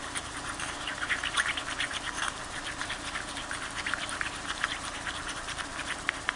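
Wooden spoon stirring a thick yogurt and ground fenugreek paste in a small glass bowl, making a run of irregular soft scrapes and clicks against the glass.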